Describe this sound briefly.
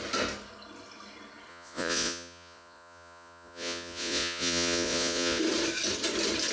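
Dishes being washed by hand at a kitchen sink: tap water running on and off, with clinks and clatters of metal bowls, pots and cutlery being handled and rinsed, and a few sharp knocks.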